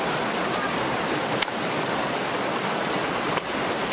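Shallow rocky creek rushing over stones in small riffles: a steady, loud water noise, with two brief clicks, about one and a half seconds in and near the end.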